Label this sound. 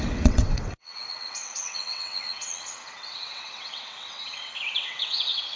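bird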